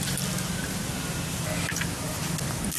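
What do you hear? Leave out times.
An onion being peeled and sliced against the blade of a boti.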